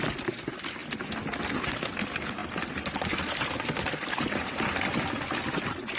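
A trap-load of live redclaw crayfish being tipped into a plastic tub: a dense, steady clatter of many shells and claws knocking against plastic and each other, with water splashing.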